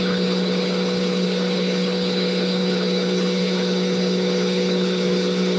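2006 Haas EC-300 CNC horizontal mill's CAT 40 spindle running at its top speed of 12,000 RPM, a steady machine whine made of several constant tones, the strongest a low hum, held at full speed during a spindle run-up test.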